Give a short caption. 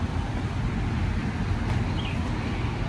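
Steady low background rumble with a faint hiss, with no distinct events beyond a few faint ticks.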